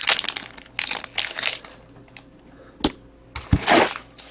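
Foil wrapper of a trading-card pack being torn open and crinkled in crackly bursts. About three seconds in there is a sharp click, then a low knock and a louder crinkle as packs are handled.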